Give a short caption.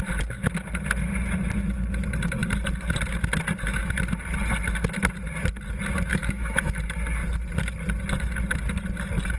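Mountain bike running fast downhill over gravel and dirt trail, heard from a camera mounted on the bike: a steady deep rumble of wind and tyre and frame vibration.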